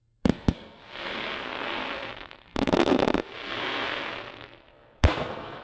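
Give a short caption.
Fireworks display.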